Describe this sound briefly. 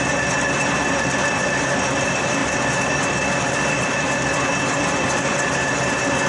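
Keyseat milling attachment running under power, its cutter milling an internal keyway in a blind bore of mild steel in one pass.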